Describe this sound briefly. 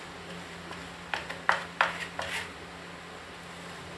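A hand-held spreader scraping wet Fevicol wood glue across a plywood panel in repeated strokes.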